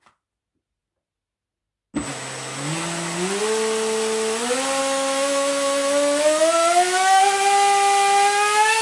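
Leopard 2550KV brushless motor spinning a 6x6 Graupner CAM Speed propeller on a 6S lipo: it starts up about two seconds in and its pitch climbs in steps as the throttle is advanced, with a steady high whine over it. This is a static run-up for measuring the current draw.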